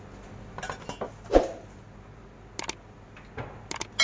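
Light clatter and a knock of kitchenware being handled on a café counter, then a few sharp double clicks. Near the end comes a sudden loud bell-like ding that rings on and is the loudest sound.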